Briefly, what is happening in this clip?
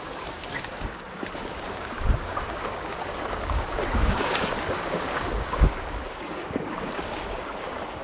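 Shallow river running over rocks: a steady rush and trickle of flowing water, with several dull, low thumps scattered through it.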